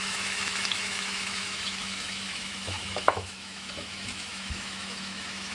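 Flour-dusted chuck roast searing in olive oil in a nonstick braiser: a steady sizzle, a little fainter in the second half, over a faint low hum. A sharp knock about three seconds in.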